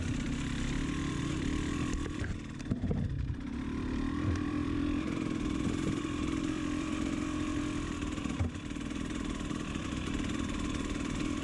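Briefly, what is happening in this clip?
Dirt bike engine running steadily while riding a rough singletrack, heard from the bike itself, with a few knocks along the way.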